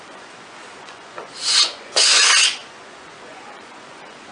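Electric pressure cooker's steam release valve letting out two short bursts of hissing steam, the second louder and starting abruptly: the pressure being vented after cooking.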